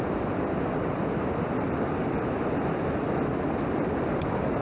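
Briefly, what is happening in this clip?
Steady rushing noise of wind and water, with a few faint ticks.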